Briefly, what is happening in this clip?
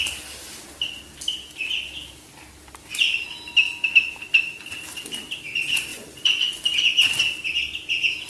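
Ducklings peeping.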